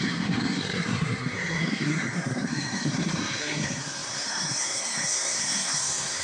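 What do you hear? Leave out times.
Motor of a Seagull 40 radio-controlled model airplane buzzing in flight, its pitch rising and falling as it passes overhead and the throttle changes.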